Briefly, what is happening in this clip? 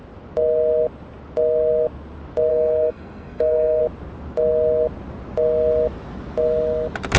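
Telephone busy signal.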